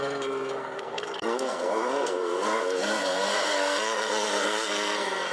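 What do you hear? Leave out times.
Off-road race buggy's engine at high revs, holding a steady note.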